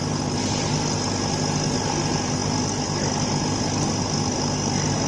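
Steady mechanical hum and whir with a high hiss above it, from the running equipment of a large laser cutting machine, not cutting.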